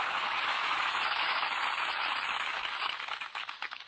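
Crowd applauding, heard on an old, narrow-band recording; the applause thins into scattered separate claps and dies away near the end.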